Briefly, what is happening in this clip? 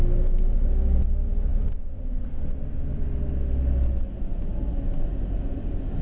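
Cabin noise inside a van-based minibus on the move: a steady low engine and road rumble. Frequent small knocks and rattles run through it, and the engine note glides up and down a few times as the bus changes speed.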